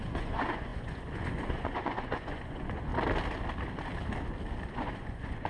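Canyon Strive mountain bike rattling down a dirt singletrack, its tyres rolling over the ground and wind rumbling on the action camera's microphone, with a few brief louder surges along the way.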